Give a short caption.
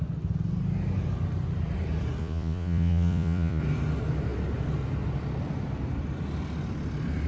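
Traffic of motor scooters and cars passing close by on a city street, engine hum and tyre noise swelling and fading as each vehicle goes past.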